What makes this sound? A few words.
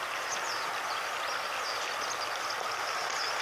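ambience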